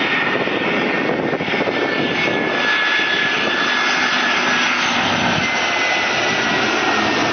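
Airbus A320-family jet airliner on final approach with gear down, its turbofan engines giving a steady rushing rumble with a thin high fan whine that slowly falls in pitch as the aircraft passes.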